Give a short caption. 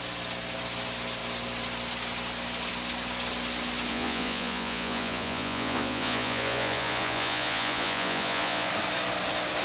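1939 Case threshing machine running at work, belt-driven by a 1952 Case LA tractor's engine pulling steadily under load: a steady engine hum beneath a broad rushing hiss of the thresher and its straw blower.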